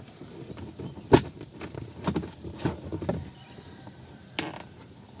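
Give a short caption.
Scattered clicks, knocks and rustles of hands working under a car's dashboard among its plastic trim and wiring.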